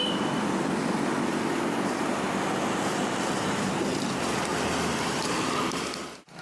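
Road traffic at a street intersection: a steady wash of car and road noise. The sound drops out abruptly for a moment near the end.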